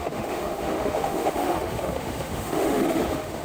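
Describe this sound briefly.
Wind rushing and buffeting over a handheld phone's microphone during a run down a groomed ski slope, mixed with the hiss of sliding on snow. The rumble swells and eases repeatedly without a break.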